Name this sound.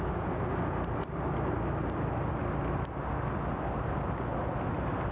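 ambient noise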